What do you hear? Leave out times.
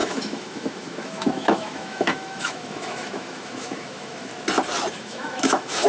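Chef's knife slicing a cucumber lengthwise on a plastic cutting board: irregular sharp taps and knocks of the blade against the board, some in quick clusters.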